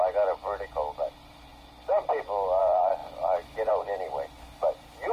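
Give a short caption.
A ham operator's voice received over a QYT KT-WP12 mobile VHF radio's speaker, thin and narrow like radio audio.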